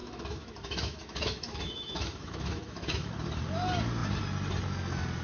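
Tractor diesel engine running, swelling to a steady louder hum about two-thirds of the way through, with voices and a few sharp clicks before it.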